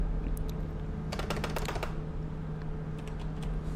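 Computer keyboard typing: quiet, irregular keystrokes as a search term is typed, over a faint steady hum.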